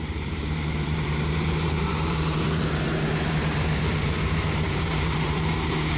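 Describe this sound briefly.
Siemens Desiro Classic diesel railcar (DB class 642) pulling out of the station and passing close by: a steady, low underfloor diesel-engine drone with wheel and rail rolling noise.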